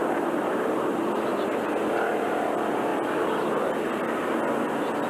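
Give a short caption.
A field of NASCAR Winston Cup V8 stock cars running together at reduced pace under caution: a steady, loud drone of many engines whose pitch shifts slowly as the cars circle.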